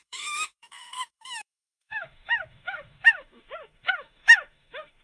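Monkey chattering: a few screechy cries, a short pause, then a fast run of short, falling hoots, about three a second, over a faint steady hum.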